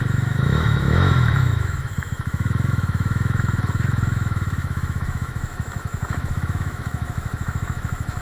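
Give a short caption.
Mahindra Mojo 300 motorcycle's single-cylinder engine running at low speed over rough ground. Its note rises and falls with three throttle openings.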